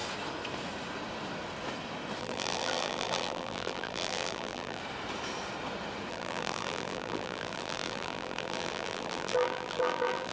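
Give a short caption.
Covered hopper cars of a freight train rolling slowly past, wheels clicking over rail joints with intermittent high-pitched wheel squeal.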